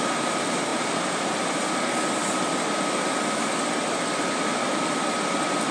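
Steady background hiss with a faint continuous high tone running through it, unchanging and with no distinct events.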